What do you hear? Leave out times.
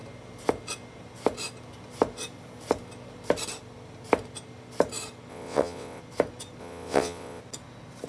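Kitchen knife chopping peeled long eggplant into rolling-cut chunks on a cutting board.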